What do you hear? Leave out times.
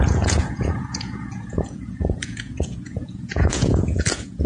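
Egyptian Mau kitten crunching dry kibble, eating it from a hand. Irregular sharp crunches.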